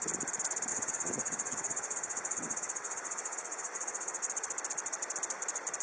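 Kaempfer cicada (niiniizemi, Platypleura kaempferi) singing: a continuous, shrill, high buzz with a fast, even pulsing.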